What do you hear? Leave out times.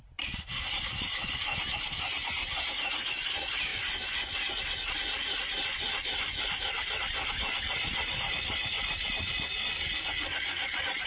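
Round axe-sharpening stone (an axe puck), wetted with water, scrubbed rapidly against the steel bit of an axe head: a continuous rasping grind.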